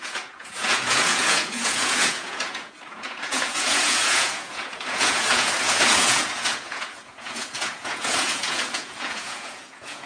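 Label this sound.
wrapping paper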